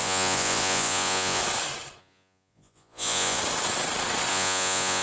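A Work Sharp Ken Onion Edition belt sharpener runs at slow belt speed while a Buck Vanguard's steel blade is dragged across the abrasive belt in two grinding passes of about two seconds each, with a break between them. The passes are grinding off a damaged edge to put a new one on.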